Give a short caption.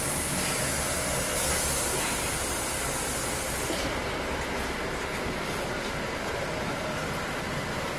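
A city bus running, heard from inside, with a steady low engine and road noise.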